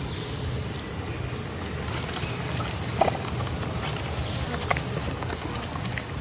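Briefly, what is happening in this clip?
Steady high-pitched drone of insects, a chorus of crickets or cicadas, with a few faint soft clicks.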